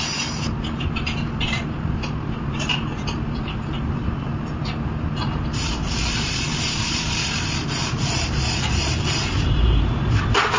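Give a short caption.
Scraping and rubbing on the rubber patch over a cut in a tyre sidewall during a repair.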